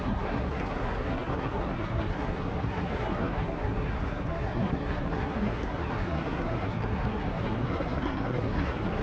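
Steady, loud wind rush buffeting the microphone while riding an e-bike at speed along a paved road.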